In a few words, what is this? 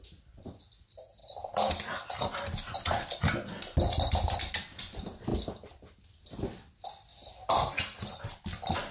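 dog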